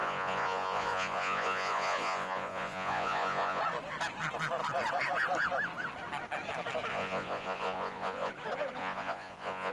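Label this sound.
goose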